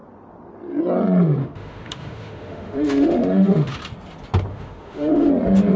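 Male lion roaring: a series of deep moaning calls, each falling in pitch, starting about a second in and repeating roughly every two seconds.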